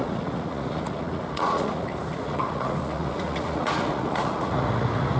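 About four sharp metal clanks and knocks from hand work on a fairground ride trailer, the first and third the loudest with a brief ring. Under them a truck engine idles with a steady low rumble.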